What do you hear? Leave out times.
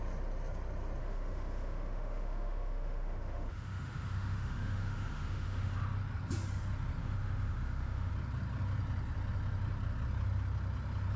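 Heavy 5-ton 6x6 military truck's engine running as the truck drives, with a steady low rumble.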